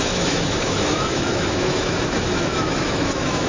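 Steady, loud rumble of road, wind and engine noise inside a Ford patrol vehicle driving fast on a highway.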